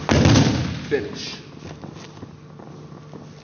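A judoka thrown with tai otoshi landing on the tatami mat: two sharp thuds in quick succession about half a second in, ringing briefly in the hall.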